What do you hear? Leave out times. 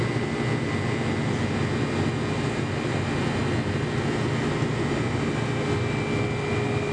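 Steady, loud noise of a ventilation fan, with a faint steady whine over it.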